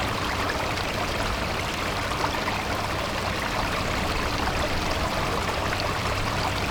Cleveland Way, Whitby, UK - water flowing from a culvert ...
water flowing from a culvert ... SASS ... background noise ...
England, UK, 12 July 2019, 10:25